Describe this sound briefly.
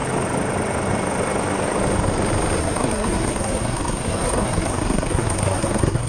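Helicopter engine and rotor noise heard from inside the cabin: a steady, loud rushing noise with a thin high whine over it.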